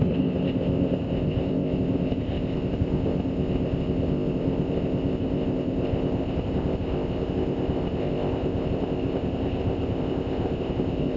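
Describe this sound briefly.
A car being driven steadily, heard from an onboard camera: a constant, loud rumble of engine, tyres and wind with no marked revving or changes.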